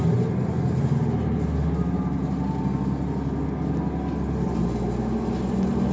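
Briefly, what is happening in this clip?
Cummins ISL inline-six diesel engine of a New Flyer D40LF transit bus heard from inside the passenger cabin while the bus is under way.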